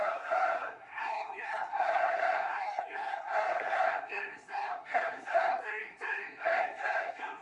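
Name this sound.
group shouting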